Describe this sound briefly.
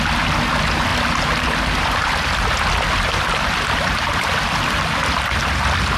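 Shallow floodwater rushing and splashing steadily, with a continuous even rush of water.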